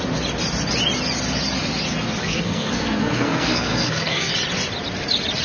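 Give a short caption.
Many caged birds chirping.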